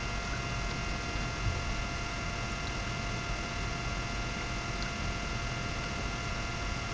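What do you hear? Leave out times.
Steady electrical hum and whine with several high, even tones, unchanging throughout, with a few faint scattered ticks.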